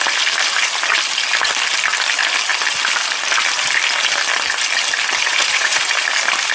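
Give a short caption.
Food sizzling and crackling in hot oil in a wok, a dense spatter of tiny pops.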